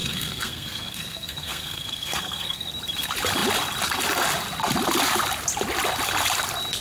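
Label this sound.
fish splashing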